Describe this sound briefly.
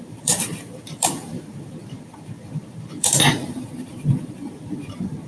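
Five sharp clicks of a computer mouse button, irregularly spaced, as strokes are made in a painting program.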